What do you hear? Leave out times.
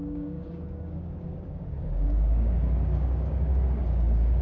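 Scania DC9 9.3-litre five-cylinder diesel of a double-decker bus running at a steady idle.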